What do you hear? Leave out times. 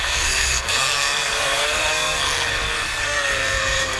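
Tomos Automatic moped's two-stroke engine revving hard in a race, its pitch rising and falling again and again as it accelerates and slows through the turns. Other mopeds' engines are heard alongside.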